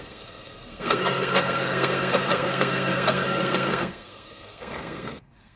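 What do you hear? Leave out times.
A4 DTF printer mechanism running.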